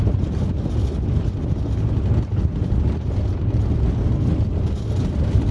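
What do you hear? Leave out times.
Steady low rumble of a vehicle driving along a gravel road, heard from inside the cabin: tyres rolling on gravel over the engine's drone.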